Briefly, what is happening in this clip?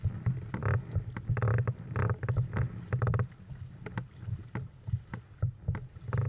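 Kayak hull pushing through choppy sea: water slapping and splashing against the bow in frequent irregular knocks, over a steady low wind rumble on the microphone.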